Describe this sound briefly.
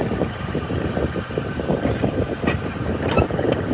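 Hitachi mini-excavator's diesel engine running steadily while the machine turns on its tracks and works its boom and bucket, with frequent metallic clanks and rattles from the moving parts.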